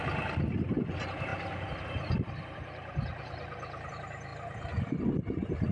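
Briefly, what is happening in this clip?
John Deere 5050D tractor's three-cylinder diesel engine running steadily in low gear while it pulls a seed drill, with a few knocks and rattles from the drill and hitch.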